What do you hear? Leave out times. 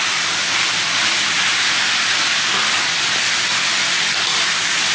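Pork ribs, lemongrass, chillies and greens sizzling steadily in a hot pan as they are stir-fried.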